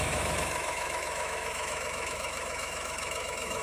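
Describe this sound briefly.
Swaraj 960 FE tractor's three-cylinder diesel engine running under load as the tractor tries to drive its rear wheel out of deep mud.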